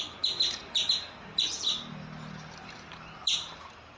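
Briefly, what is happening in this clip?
Bird-like chirping.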